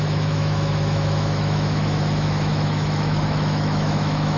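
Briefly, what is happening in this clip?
Touchless automatic car wash running: a steady machine hum under the hiss of high-pressure water spraying over a car.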